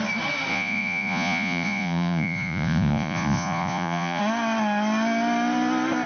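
Rally car engine on the approach, its note falling steeply as it slows into the bend. It then accelerates hard away, the revs climbing and dropping once at a gear change. A thin high whine runs over the approach.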